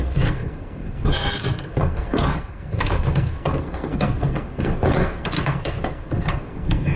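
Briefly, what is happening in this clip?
Irregular metal clicks, clanks and knocks as a coil spring and strut assembly is handled and adjusted on a workbench.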